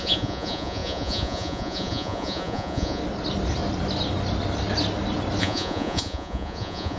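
Many small birds chirping busily over a steady low rumble.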